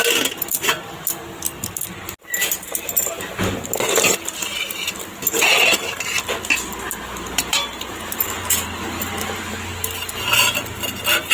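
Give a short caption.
Aluminium cooking pot and a metal plate lid clinking and scraping as they are handled, in irregular sharp clinks.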